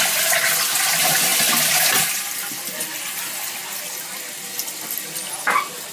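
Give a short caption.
Crane Elite toilet tank flushing: water rushes out through the open flush valve.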